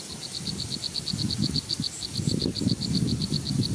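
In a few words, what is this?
animal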